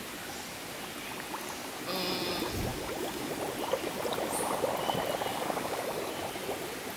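Plastic bottle fish trap held under water in a shallow stream, gurgling and bubbling as air escapes and it fills. The bubbling starts about two seconds in and fades near the end.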